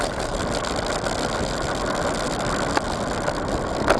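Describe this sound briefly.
Mountain bike tyres crunching steadily over a gravel fire road, with the bike rattling as it rolls.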